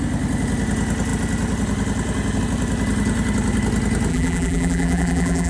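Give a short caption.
A 2011 Honda VT1300CX Fury's V-twin engine idling steadily.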